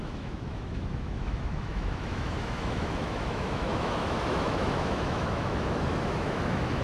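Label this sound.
ocean surf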